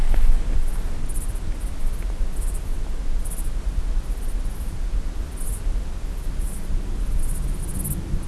Soundscapes > Nature
AMBIANCE nocturne chouette hulotte + insectes (niveau bas) - night atmosphere with tawny owl, very low record
Une ambiance enregistrée de nuit, silence et chouette hulotte, niveau très faible (à remonter) - night atmosphere with tawny owl and insects, silence, very low record, couple ORTF